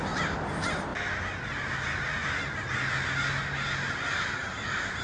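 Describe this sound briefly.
A flock of crows cawing continuously, many calls overlapping into a dense din that never lets up: the agitated calling of a prolonged crow fight among birds circling overhead.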